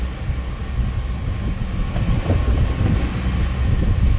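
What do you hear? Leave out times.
Steady low mechanical rumble with a thin steady whine, rising and falling a little in loudness.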